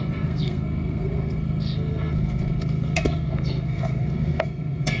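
A wooden paddle tossing shredded vegetables in a stainless-steel bowl, with two sharp knocks of paddle on bowl about 3 and 4.5 seconds in, the second the loudest. A steady low hum runs underneath, with short high chirps about once a second.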